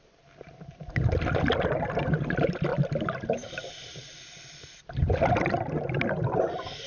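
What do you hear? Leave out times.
A diver breathing through a regulator underwater.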